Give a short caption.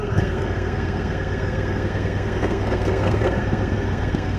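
Honda Africa Twin's parallel-twin engine running while the bike is ridden, its pitch falling and rising several times with the throttle.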